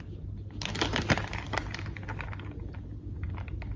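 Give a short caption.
Lemonade sloshing and dripping in a clear plastic zipper bag, with soft crinkling of the bag as it is squeezed and handled.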